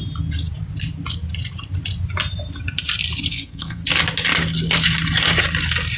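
Paper SIM card packet being torn open and crinkled by hand: a few small crackles, then a denser run of tearing and rustling from about two and a half to five and a half seconds in.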